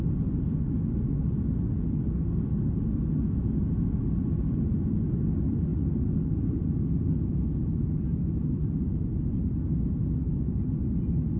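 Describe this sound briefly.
Cabin noise of an Airbus A330-300 during its takeoff run and liftoff: the Rolls-Royce Trent 700 engines at takeoff thrust, heard as a loud, steady, low rumble.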